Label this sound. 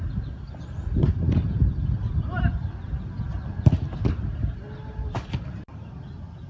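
football kick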